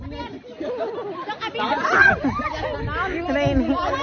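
Several people's voices chattering at once, with laughter.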